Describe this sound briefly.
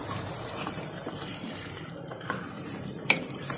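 Onion masala sizzling loudly in a pot over raised heat.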